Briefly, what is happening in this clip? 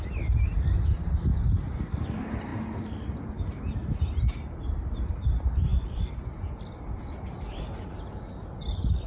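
Small birds chirping and singing in many short calls, over an uneven low rumble that swells in gusts.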